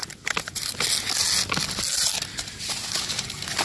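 Sheets of paper and envelopes rustling and shuffling as a hand sorts through a briefcase full of paperwork, in uneven bursts.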